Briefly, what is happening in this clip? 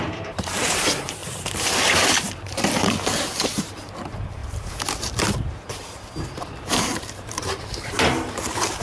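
Cardboard box and packaging being handled and opened: irregular rustling, crinkling and tearing.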